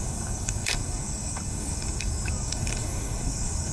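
Handling of a fishing rod and line from a boat: one sharp click about a second in, then a few faint light ticks, over a steady low rumble and a faint high hiss.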